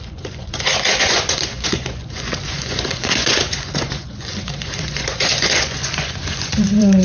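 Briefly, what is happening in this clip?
Plastic bubble wrap crinkling as it is handled and pulled open, in several short bursts of rustling.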